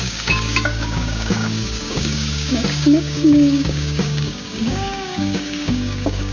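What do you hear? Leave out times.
Tuna and sliced tomatoes sizzling in oil in a nonstick frying pan, stirred and broken up with a wooden spatula.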